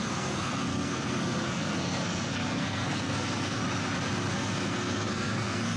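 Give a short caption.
Heavy diesel engines of earthmoving machines (off-road dump trucks and loaders) running steadily, the engine note stepping up and down several times as they work.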